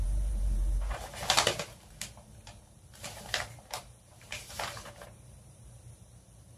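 Sheet of paper rustling and crinkling in several short bursts as it is handled and pressed against a face, after a low rumble that stops about a second in.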